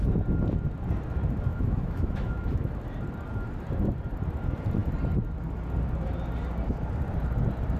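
Wind buffeting the microphone of a bike-mounted action camera as the bicycle rolls along, a gusty low rumble, with city street noise beneath it.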